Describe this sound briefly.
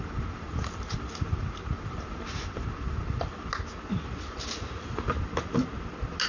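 Steady low rumble of air buffeting the microphone, with a faint steady hum and a few scattered light clicks and taps.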